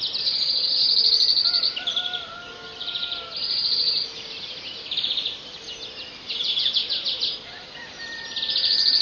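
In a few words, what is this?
wildlife chirping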